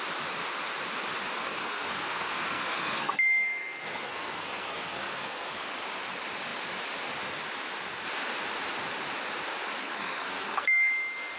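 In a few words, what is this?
ding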